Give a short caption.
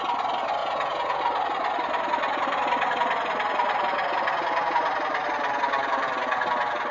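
Sound-fitted model Class 24 diesel locomotives running as a pair, their loudspeakers playing a steady diesel engine sound with the wheels rumbling on the track.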